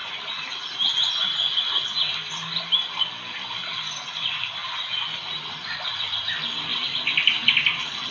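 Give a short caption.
Hand-sewing sounds: thread drawn through fabric and a sequined trim band rustling and scratching under the fingers.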